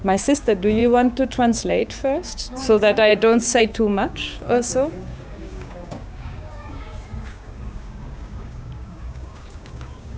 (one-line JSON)
{"title": "Chipata, Lusaka, Zambia - Ad hoc radio workshop in the yard...", "date": "2012-11-30 10:40:00", "description": "...i took out my recorder when the women introduced us singing... and a radio workshop began...", "latitude": "-15.35", "longitude": "28.30", "altitude": "1222", "timezone": "Africa/Lusaka"}